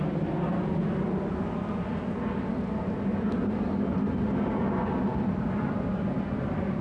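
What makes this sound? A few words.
engine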